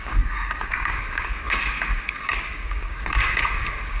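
Hockey skate blades scraping the ice, with sharp clicks of a stick on the puck and ice; the loudest click comes about three and a half seconds in.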